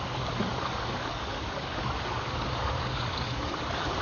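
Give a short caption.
Sea waves washing at the foot of a sea cliff: a steady wash of moving water.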